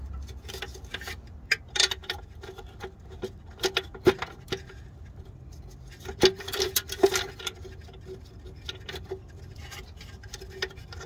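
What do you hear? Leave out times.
Irregular small metallic clicks and taps of bolts and the crankcase oil separator housing being handled and threaded in by hand on a truck's diesel engine.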